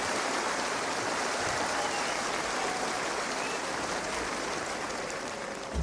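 Steady applause from an audience, a dense clapping that eases off slightly toward the end, with a low note coming in just before it ends.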